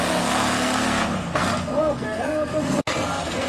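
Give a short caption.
Lifted mud-bog pickup trucks' big engines revving hard under load as they churn through a mud trench. The engine pitch steps and surges up and down.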